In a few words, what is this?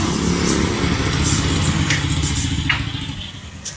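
vehicle engine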